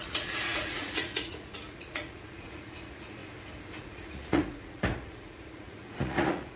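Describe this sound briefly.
Metal parts of a transfer case clinking and knocking as it is taken apart by hand: gears, shafts and the cast housing striking each other and the workbench. Scattered sharp knocks.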